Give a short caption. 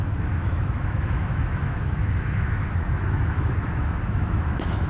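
Steady outdoor background rumble and hiss.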